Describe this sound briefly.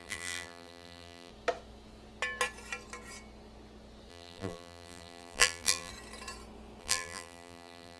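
Metal spoon clinking and scraping against a stainless steel saucepan while scooping out cooked tomatillos and jalapeños: a dozen or so scattered, irregular clinks, some with a short metallic ring.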